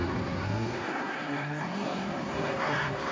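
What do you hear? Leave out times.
Diesel drag-racing truck with a Mack engine, running loud and steady with a high whine over it.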